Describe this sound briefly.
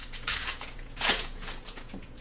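Plastic wrapping of a Donruss football hobby box and its card packs crinkling and tearing as they are opened.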